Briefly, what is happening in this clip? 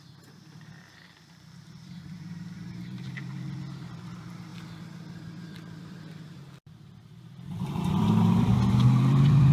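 2000 Chevy Silverado 1500's 5.3 L V8 running through a Flowmaster 40 series muffler, with the exhaust ending before the rear axle, as the truck drives slowly past.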